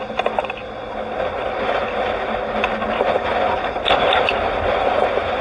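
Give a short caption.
Steady road and wind noise from a vehicle moving slowly, picked up by a camera mounted outside on its roof.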